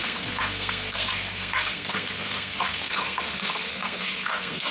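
Duck pieces sizzling as they are stir-fried in a steel wok, with a metal spatula repeatedly scraping and knocking against the pan.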